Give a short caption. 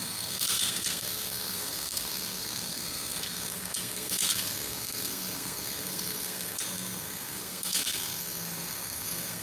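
Battery-powered Takara Tomy Zoids Wild Liger (ZW01) toy walking under its motor.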